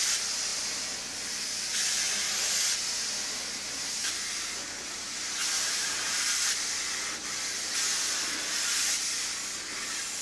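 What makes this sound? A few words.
pressure washer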